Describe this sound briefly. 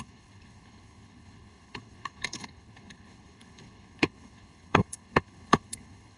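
Adjustable wrench clicking against a brass fitting on a sprinkler backflow-prevention manifold as the fitting is loosened.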